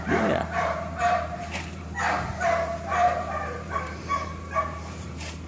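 A dog whining in several high, drawn-out whines, pressing for its owner's attention rather than going to its food.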